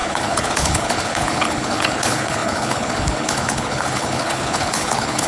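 Hands folding and creasing a small sheet of old newspaper, making scattered faint crackles and clicks of paper, with a few soft thumps.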